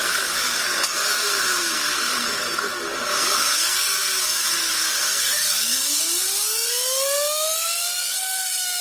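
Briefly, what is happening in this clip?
Vacuum-cleaner universal motor running unloaded, its speed set by a variac.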